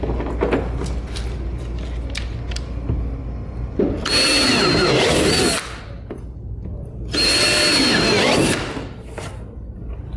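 Cordless drill boring 3/8-inch holes through a plastic kayak hull: two runs of about a second and a half each, starting about four and seven and a half seconds in, each with a steady motor whine. Light handling clicks come before the drilling.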